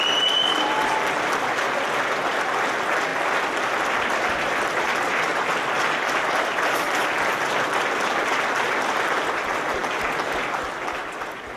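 Audience applauding, with a short whistle near the start; the clapping eases off near the end.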